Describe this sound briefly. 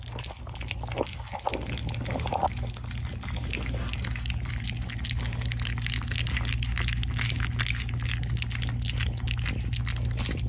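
French bulldog puppies lapping and smacking soft weaning mush from a stainless steel pan: a continuous wet patter of many small licks and slurps.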